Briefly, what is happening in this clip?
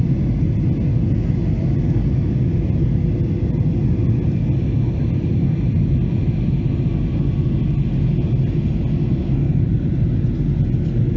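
Steady cabin noise of a Boeing 737-800 in flight, heard from a window seat beside the wing: the CFM56-7B engines and the rush of air make a low, even rumble.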